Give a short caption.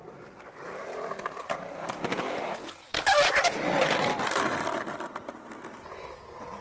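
Skateboard wheels rolling on concrete, growing louder.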